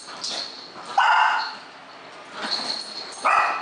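Boston Terrier barking twice, short sharp barks about two seconds apart, at a cat-toy ball. A small bell inside the ball jingles faintly and high-pitched around the start and again near the end.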